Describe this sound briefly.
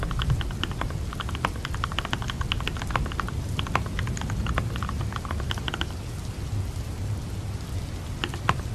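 Computer keyboard typing in runs of rapid key clicks, broken by a couple of short pauses, over steady rain.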